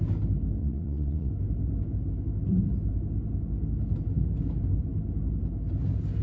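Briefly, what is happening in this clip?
Truck running, heard from inside the cab as a steady low engine and road rumble.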